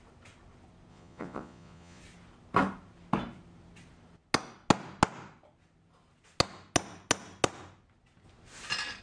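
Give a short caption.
A series of sharp knocks and metallic clicks as glued wooden rails and their alignment bolts are tapped into line and a metal bar clamp is set on them.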